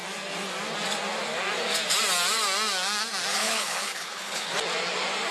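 Motocross bikes racing, engine pitch rising and falling over and over as the riders work the throttle, with more than one bike running at once.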